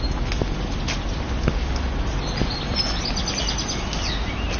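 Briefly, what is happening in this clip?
Footsteps on a wet paved path, with small birds chirping now and then over a low steady background rumble.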